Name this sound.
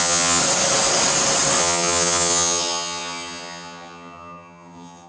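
vacuum cleaner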